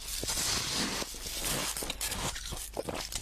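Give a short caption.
Bites and chewing of a large slab of packed freezer frost, close to the microphone: dense, crackly crunching with a few brief breaks between bites.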